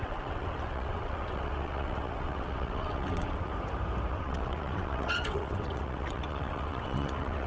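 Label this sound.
vehicle noise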